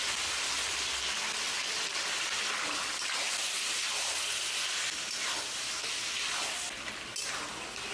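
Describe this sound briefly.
Mutton pieces sizzling in hot oil and fried spice paste in a metal kadai, stirred with a metal spatula that scrapes and knocks against the pan now and then. The sizzle slowly fades.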